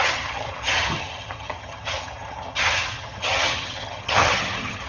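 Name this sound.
spoon on pan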